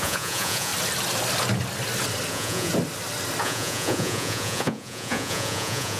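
Water running from a kitchen tap in a steady rush, with a few light knocks and a brief break about four and a half seconds in.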